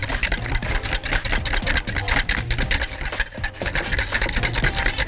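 Wire whisk beating egg yolks in a glass bowl over hot water, the wires scraping and rattling against the glass in rapid, even strokes: hollandaise sauce being whisked as it thickens.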